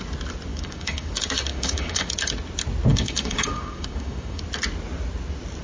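Small clear plastic 3D crystal puzzle pieces clicking and tapping together as they are handled and pushed onto a peg: scattered faint clicks.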